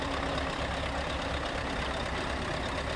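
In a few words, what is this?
truck engine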